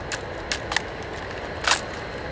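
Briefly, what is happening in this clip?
Rifles being handled in an inspection-arms drill: about a dozen sharp clicks, clacks and hand slaps on wooden stocks and metal parts as a rifle is presented and passed between two people.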